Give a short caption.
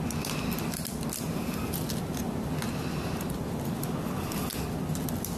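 Die-cut cardstock flower petals being curled inward with a stylus and handled: irregular light paper clicks and crackles.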